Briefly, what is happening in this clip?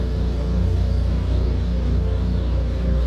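Two 8-gallon-a-minute pressure-washer engines running steadily together under load, with a steady hiss over the engine sound.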